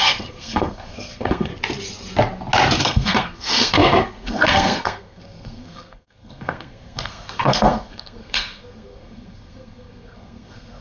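Hand-handling noise of a rubber-sheathed cable on a tabletop: irregular rubbing and scraping as the outer sheath is worked off the cores. After a short break come a few sharp clicks of metal wire-stripping pliers being picked up and set to the wires, then it goes quiet after about nine seconds.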